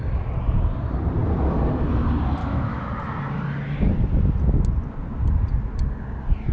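Engine noise passing by, swelling to a peak about three and a half seconds in and then fading, over low wind rumble on the microphone. A few light high clicks come between about four and a half and five and a half seconds in.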